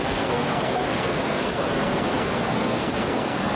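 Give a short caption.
Steady rush of falling water: water showering down from a canyon's rock overhang and cascading as whitewater into the river.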